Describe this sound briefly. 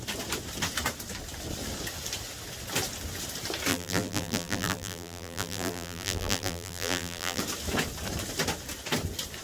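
Hailstorm with heavy rain: a steady hiss of rain with dense, irregular clicks of hailstones striking the ground and nearby objects.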